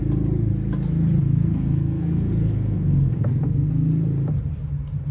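A motor engine running nearby, a steady low hum whose pitch wavers slightly, easing off a little about four and a half seconds in.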